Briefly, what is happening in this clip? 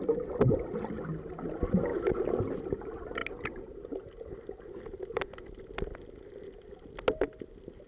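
Underwater sound through an action camera's housing during a freedive: a muffled steady hum with bubbling, broken by sharp clicks and knocks.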